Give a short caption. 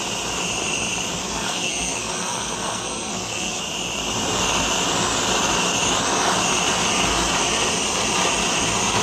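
Jeweller's gas torch flame hissing steadily as it anneals a coil of gold wire, with a few light knocks on the bench.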